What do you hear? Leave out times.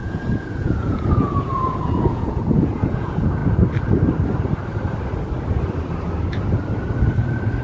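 A siren wailing.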